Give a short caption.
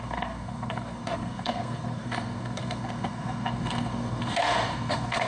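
Light plastic clicks and clacks from a plastic fuel pump module housing being handled and turned over.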